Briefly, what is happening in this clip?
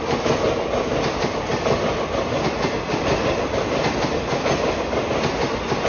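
Long rake of Indian Railways ICF sleeper coaches passing at speed: a steady rumble with the continuous clatter of wheels over rail joints.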